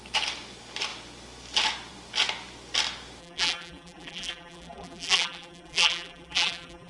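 Handheld pepper grinder being twisted, grinding peppercorns: a dry crunching rasp with each turn, about a dozen short strokes at a steady rhythm of roughly one every half second.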